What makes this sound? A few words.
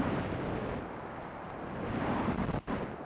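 RC plane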